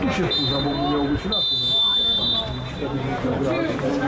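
Referee's whistle blown twice, a short blast and then a longer, louder one, over players' and spectators' shouts: the whistle ending the first half.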